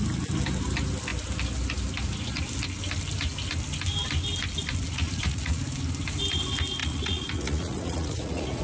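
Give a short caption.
Knife chopping green capsicum on a cutting board in quick, even strokes, over a wok of vegetables sizzling.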